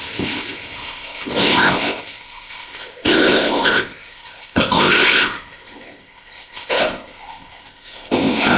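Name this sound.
spoon and pot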